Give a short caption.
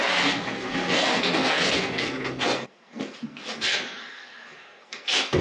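Clunks and scrapes of a steel car door and its hinges being handled on a 1972 Chevy Nova body.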